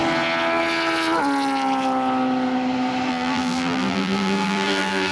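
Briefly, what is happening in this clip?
An engine running at high, steady revs.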